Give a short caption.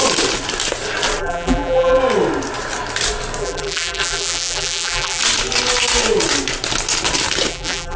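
Plastic shrink-wrap crinkling and tearing in irregular bursts as a sealed box of trading cards is unwrapped and opened by hand.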